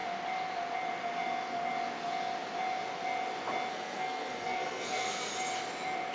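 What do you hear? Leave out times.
Chikuho Electric Railway tram running along its track, with a steady ringing tone throughout.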